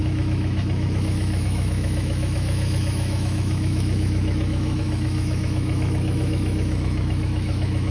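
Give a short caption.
A boat's engine idling with a steady hum and no change in speed.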